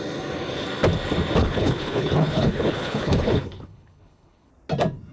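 Handheld gas torch hissing steadily as it heats a brass toilet flange to melt the solder holding it to a copper waste pipe, with several light hammer taps on the flange. The torch cuts out about four seconds in, and a single sharp knock follows near the end.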